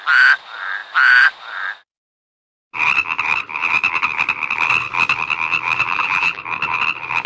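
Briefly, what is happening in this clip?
Frog calling.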